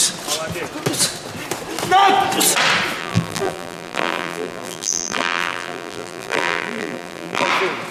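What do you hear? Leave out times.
A knockdown count being kept.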